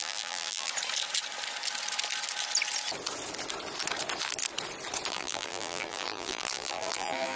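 Hollow clay bricks clinking and knocking as they are set down on a concrete floor and shifted against one another, in irregular sharp clicks.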